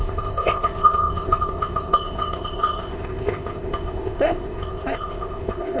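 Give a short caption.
Bells on a flock of sheep clinking and ringing as the sheep move.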